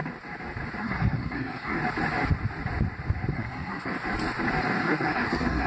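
A steady rumbling hiss with irregular low thumps, just after a louder, choppy sound cuts off at the very start.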